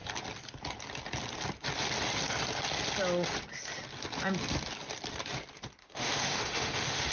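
A plastic poly mailer bag crinkling and rustling as it is handled and cut open with scissors, in two loud stretches: about one and a half seconds in and again near the end.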